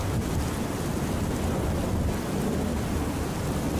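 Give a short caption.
Steady rain falling, an even hiss with a faint low rumble underneath.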